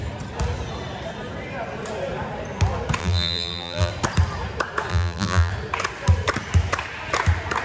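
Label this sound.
ball bounce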